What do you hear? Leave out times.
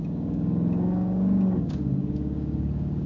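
Straight-piped 5.7-litre Hemi V8 of a 2013 Chrysler 300C, heard from inside the cabin, its catalytic converters gutted and its mufflers and resonators cut out.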